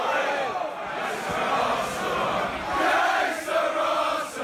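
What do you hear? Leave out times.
Football supporters in a stadium stand chanting and singing together loudly.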